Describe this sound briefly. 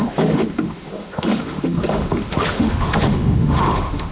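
Wind buffeting the microphone over water lapping and slapping against the hull of a small open boat, with scattered knocks and splashes.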